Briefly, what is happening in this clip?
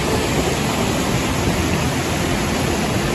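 Water rushing and cascading over rock ledges of a waterfall and the rocky creek below.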